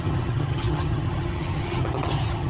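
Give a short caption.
A page of a hardcover picture book being turned by hand: a couple of light clicks.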